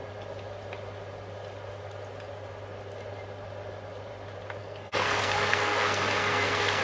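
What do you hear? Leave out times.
Vegetable fritter batter frying in hot oil in a pan.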